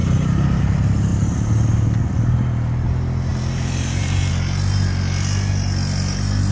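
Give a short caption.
Small off-road engines of a dirt bike and quads running.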